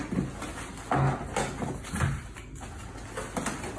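Taped cardboard box being pulled open by hand: sharp rips and knocks as the flaps come apart, the loudest about a second in, then lighter rustling of cardboard and tissue paper.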